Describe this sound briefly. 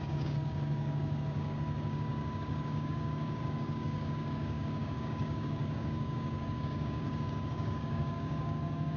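MCW Metrobus double-decker bus engine running steadily under way.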